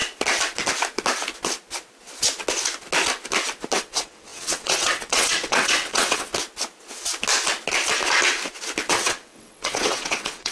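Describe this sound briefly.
A deck of tarot cards being shuffled by hand.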